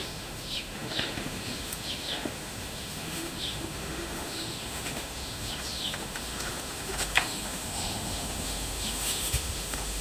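Small birds chirping, many short high calls repeated over and over, faint in the background. A few sharp clicks are heard, the loudest about six and a half seconds in.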